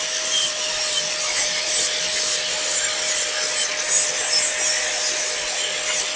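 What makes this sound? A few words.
angle grinder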